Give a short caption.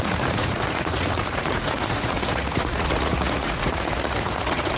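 Steady rain falling, with many sharp ticks of single drops landing close by at irregular moments.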